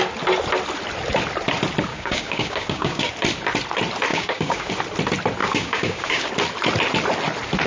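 Flood water slapping and sloshing against a raft of empty plastic gallon water jugs as it is pushed through, a rapid, irregular run of small knocks and splashes.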